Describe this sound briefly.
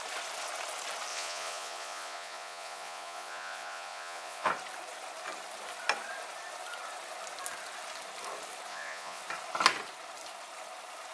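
Food sizzling in a pan on a gas stove, with a metal utensil stirring grits and egg in a small stainless steel saucepan.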